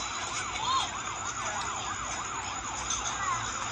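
Emergency siren yelping, its pitch sweeping rapidly up and down about five times a second, over a steady background hiss.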